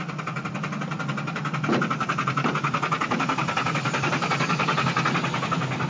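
Miniature live-steam locomotive puffing as it moves, its exhaust beats quick and regular at several a second, growing louder about one and a half seconds in.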